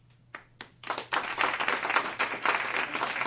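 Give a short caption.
Audience applauding.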